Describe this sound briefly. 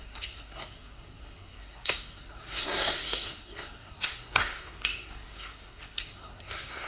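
Close-up eating sounds of a person chewing roast chicken, with many short wet clicks and crackles from chewing and lip-smacking, and skin and meat being torn off the leg by hand.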